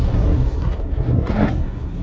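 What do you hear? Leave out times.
Wind buffeting the microphone as a low, steady rumble.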